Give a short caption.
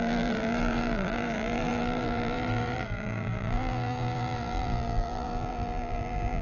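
A new O.S. nitro RC buggy engine running in during break-in, driven gently in slow circuits.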